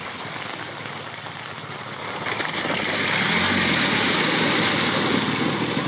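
Motorcycle engine and spray of water as a motorbike rides through a shallow river ford. It passes close and is loudest about three and a half seconds in, then fades as it rides away.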